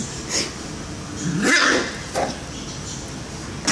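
A small dog barks once, about one and a half seconds in, with a few short, fainter sharp sounds around it.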